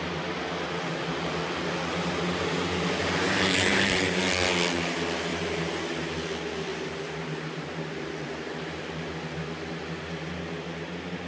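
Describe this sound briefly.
Four 500cc single-cylinder speedway bikes racing.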